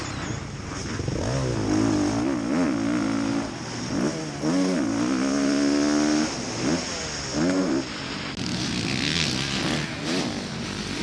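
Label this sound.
motorcycle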